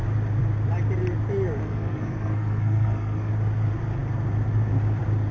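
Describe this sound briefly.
A boat's outboard engine running steadily under way.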